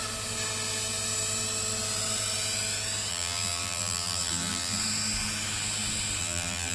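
KDS 450 Pro flybarless electric RC helicopter hovering low. The motor gives a steady high whine over the main rotor's steady low buzz, and the whine bends up and down in pitch as the helicopter drifts about.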